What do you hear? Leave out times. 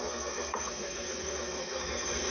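KitchenAid stand mixer running steadily, its motor humming evenly as the paddle turns in the bowl.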